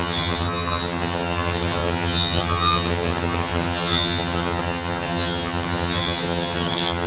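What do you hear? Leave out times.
Aviary birds calling.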